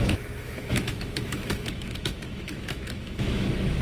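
Typing on a computer keyboard: quick, irregular key clicks over a low background hum.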